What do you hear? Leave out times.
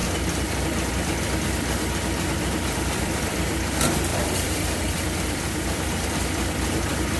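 Dashmesh paddy thresher running steadily with its drive engine, a constant low hum, while bundles of rice straw are fed into its threshing drum.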